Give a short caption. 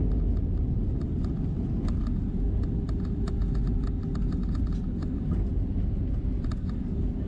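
Cabin noise aboard an Airbus A320neo.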